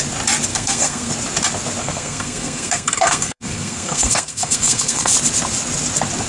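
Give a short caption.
Spatula clicking and scraping against a nonstick frying pan as small pancakes are lifted out, in scattered sharp knocks over a steady low hum.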